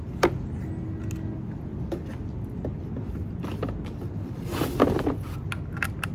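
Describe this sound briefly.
Plastic clicks and knocks from a hose spray nozzle and its Salt Away mixing bottle being handled and fitted together.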